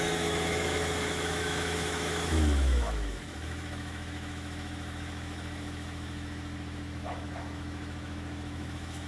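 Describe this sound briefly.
John Deere 1025R compact tractor's three-cylinder diesel engine running while it plows snow.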